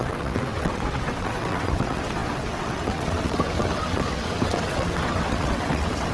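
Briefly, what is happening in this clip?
Heavy rain falling on wet pavement: a steady hiss of downpour, with many close raindrops tapping sharply throughout.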